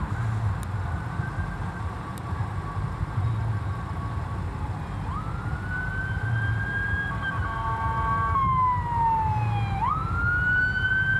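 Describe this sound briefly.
Police car siren wailing in two slow rising-and-falling sweeps, broken by short choppy tones.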